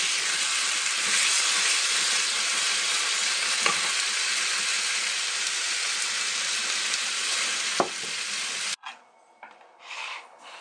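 Bean sprouts, cabbage and sundae sizzling in a frying pan as they are stir-fried, with a couple of short knocks against the pan. The sizzling cuts off suddenly about nine seconds in, leaving only faint clinks.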